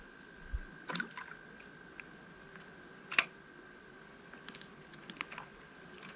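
Crickets trilling steadily in the background, with low bumps and a few sharp clicks of handling close to the microphone, the loudest click about three seconds in.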